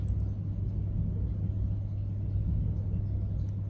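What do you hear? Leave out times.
A steady low hum with a few faint handling clicks.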